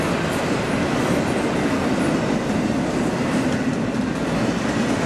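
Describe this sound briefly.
Double-stack intermodal well cars loaded with shipping containers rolling steadily past on the rails: a continuous rumble of wheels on track, with a faint high steady tone above it.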